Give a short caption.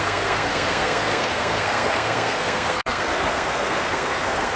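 River water rushing steadily over stones in shallows.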